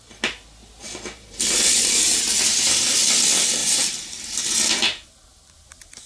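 Battery-and-neodymium-magnet 'train' running through a bare copper wire coil: a sharp click as it goes into the coil, then a loud metallic rattling and scraping for about three and a half seconds as the magnets run along the coil turns, fading out near the end.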